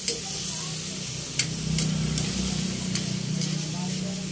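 Diced pork sizzling in hot oil in a metal pan as it is stirred, with sharp scrapes and knocks of the spatula against the pan every so often. A steady low hum runs underneath and grows louder about one and a half seconds in.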